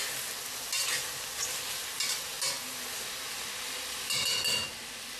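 Sliced mushrooms and onions sizzling faintly in a stainless steel pot as they are stirred, the utensil knocking and scraping against the pot every second or so, with a few sharper ringing knocks about four and a half seconds in. The mushrooms are at the start of sautéing, before they release their water.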